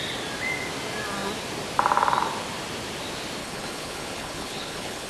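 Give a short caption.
Outdoor woodland ambience: a steady hiss of background noise with birds chirping and singing high up throughout.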